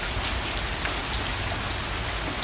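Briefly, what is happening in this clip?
Heavy rain pouring steadily, a dense hiss full of sharp patters from large drops, with low gusts of wind on the microphone now and then.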